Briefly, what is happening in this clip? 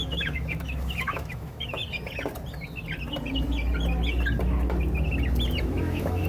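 A flock of young growing chickens peeping and chirping without pause while they feed, with scattered sharp clicks of beaks pecking at the metal feed dish.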